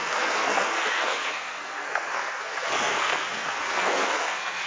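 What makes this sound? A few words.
waves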